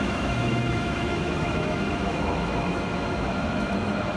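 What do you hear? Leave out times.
ICE 3 high-speed electric train departing and moving away along the platform: a steady low rumble with a constant electric whine from the train.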